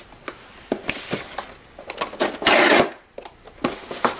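A cardboard shipping box being handled and opened with scissors: scattered clicks and knocks, and one short, loud rasp about two and a half seconds in.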